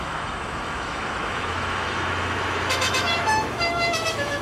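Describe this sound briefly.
School bus pulling up, its engine rumble growing as it arrives.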